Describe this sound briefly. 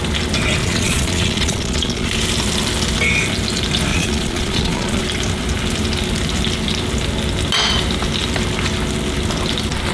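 Cornmeal-dusted bluegill fillets frying in hot coconut oil in a cast-iron skillet: a steady crackling sizzle.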